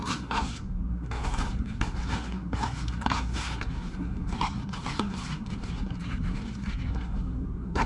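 Short, irregular rustles and light scrapes of hands handling a sandwich and its open cardboard clamshell box, picking up fallen shredded lettuce and pushing it back onto the bun, with a denser flurry near the end. A steady low hum runs underneath.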